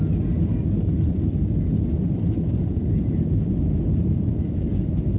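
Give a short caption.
Steady low rumble of a Boeing 737's jet engines and rushing air, heard inside the passenger cabin during the climb after takeoff.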